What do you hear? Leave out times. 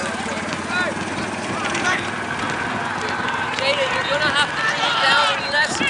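Shouts and calls from soccer players and sideline spectators at a distance, several voices overlapping with no clear words.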